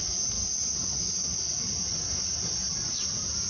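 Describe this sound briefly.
Insects droning steadily in a high, even chorus.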